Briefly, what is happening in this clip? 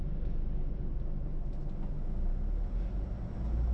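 Scania city bus on the move, heard from the driver's seat: a steady engine and road rumble with a faint whine that slides up and down in pitch as the bus changes speed.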